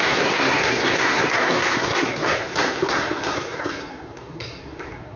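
Applause from a small group of people clapping, dense at first and then thinning out and fading over the last second or two.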